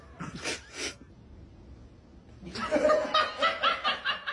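A person laughing hard in a fast string of loud 'ha-ha' bursts, starting about two and a half seconds in. Before it come a few short, sharp noises.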